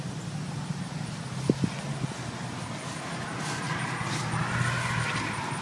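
Shuffling footsteps on grass and handling noise from a handheld camera, over a steady low hum. There are two sharp clicks about two seconds in, and the rustling grows louder in the second half.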